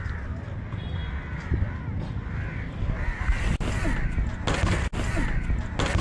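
Crows cawing repeatedly in the background, with a few sharp thumps and rattles in the second half.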